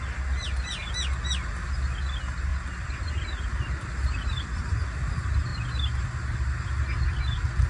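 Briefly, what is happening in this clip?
Birds calling in the tree canopy: scattered short chirps.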